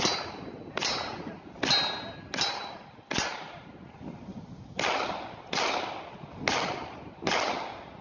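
Gunshots at a 3-gun stage: five quick shots, a pause of under two seconds while the shooter goes prone, then five more. The early shots carry a metallic ring. The shots come from a pistol and a 10.5-inch 5.56 short-barreled rifle.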